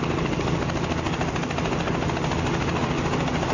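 Robinson R44 piston-engined helicopter running at full rotor speed on the ground just before lift-off: a steady, rapid blade chop over the drone of its engine.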